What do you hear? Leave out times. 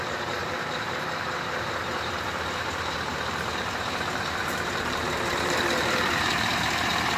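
Scania R 500's V8 diesel engine idling steadily.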